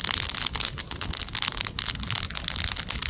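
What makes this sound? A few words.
wood fire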